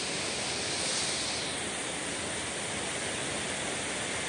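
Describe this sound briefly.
Canyon stream rushing over low stepped weirs and between boulders.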